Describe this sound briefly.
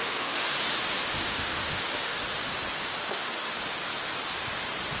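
A steady hiss of outdoor noise.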